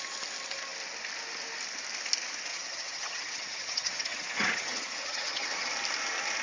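Hail shower pattering steadily on a garden and patio, an even hiss with a few sharper ticks.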